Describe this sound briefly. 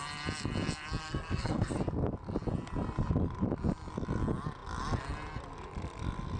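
Radio-controlled speedboat's motor whining at high speed.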